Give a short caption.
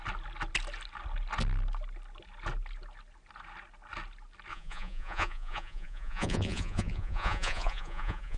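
Seawater splashing and sloshing against a surfboard as a surfer paddles prone with both arms, heard close at the board's nose: irregular splashes from the hand strokes over a steady low rumble of water.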